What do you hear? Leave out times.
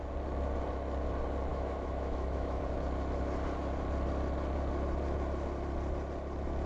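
Honda Super Cub 110's small air-cooled single-cylinder four-stroke engine running steadily while riding, with road and air noise.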